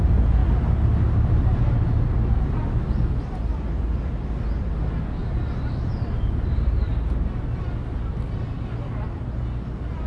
野銀部落, Ponso no Tao - Traditional Aboriginal tribe
In the side of the road, Traditional Aboriginal tribe, Traffic Sound
Zoom H2n MS +XY